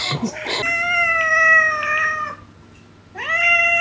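A domestic cat yowling: one long drawn-out call held steady in pitch, then after a short pause a second call that rises into the same note and holds it.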